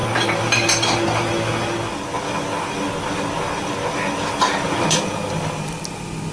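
Stand mixer running with a steady motor hum, its wire whisk whipping Swiss meringue in a stainless steel bowl, with a few sharp clinks of metal on metal. The hum changes pitch twice.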